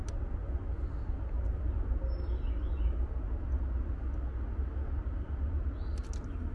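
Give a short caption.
Steady low outdoor background rumble.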